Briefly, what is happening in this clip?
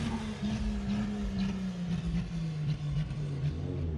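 A car drifting.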